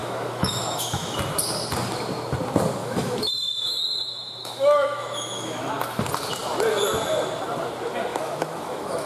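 Basketball being dribbled and sneakers squeaking on an indoor gym court, with players' voices calling out across the hall, loudest about four and a half seconds in.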